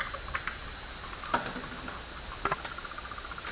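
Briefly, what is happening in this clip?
Light clicks and taps of fingers handling a replacement NTC thermistor and pushing its leads through the holes of a circuit board.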